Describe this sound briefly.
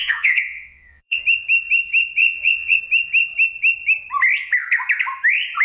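White-rumped shama (murai batu) singing: fast runs of varied, quickly changing whistled and chattering notes in repeated bouts.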